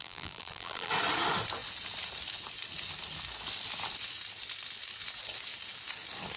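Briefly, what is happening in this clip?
Wood fire burning in a small portable tent stove with its door open.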